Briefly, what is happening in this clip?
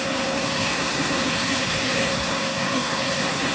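Barbershop hair-suction vacuum drawing air through a ceiling-hung hose and brush nozzle as it is run over the neck and head to clear off cut hair: a steady rushing suction noise with a steady hum.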